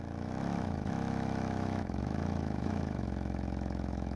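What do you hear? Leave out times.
B2 Audio ISv3 10-inch car subwoofer playing free air, out of any enclosure: loud, deep bass tones with many overtones that slide down and up in pitch again and again.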